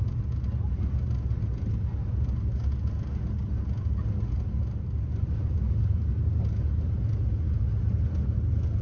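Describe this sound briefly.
Steady low rumble of a Eurostar (ex-Thalys) high-speed train's passenger cabin while the train is running.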